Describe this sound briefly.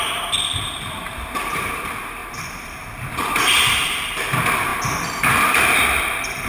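Squash rally.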